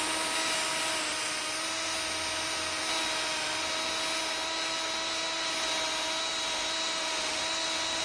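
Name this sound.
power drill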